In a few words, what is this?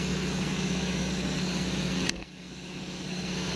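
airplane engine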